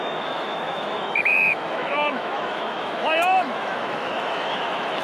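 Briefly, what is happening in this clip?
Steady noise of a large stadium crowd during a football match.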